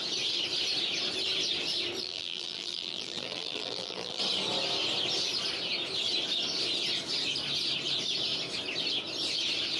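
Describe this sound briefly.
A flock of sparrows chirping nonstop, a dense chorus of many overlapping short chirps.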